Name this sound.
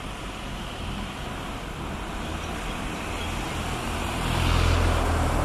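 traffic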